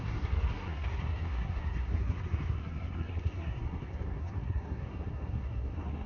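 X-Pro Tahiti 150 scooter's 150 cc single-cylinder engine idling steadily.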